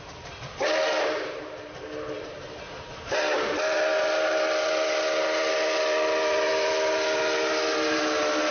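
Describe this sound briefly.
Steam locomotive whistle of Nickel Plate Road 2-8-4 Berkshire NKP 765: a couple of short blasts.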